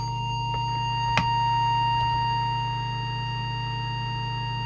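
Steady high-pitched audio test tone from a signal oscillator, used to set the transmit deviation of an FM CB radio, over a low mains hum. A single click about one and a half seconds in.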